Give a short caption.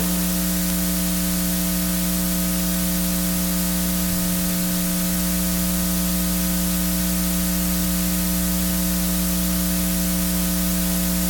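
Steady electrical hum from the chamber's sound system, several fixed tones over a faint hiss.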